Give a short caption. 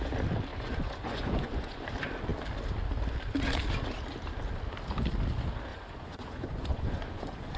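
Wind buffeting the microphone of a handlebar-mounted camera on a mountain bike riding downhill on dirt singletrack, with the tyres rolling over the trail and the bike clattering over bumps in scattered short clicks.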